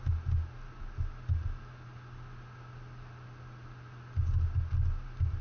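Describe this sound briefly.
Computer keyboard keystrokes heard as muffled low thuds in short irregular clusters, over a faint steady hum.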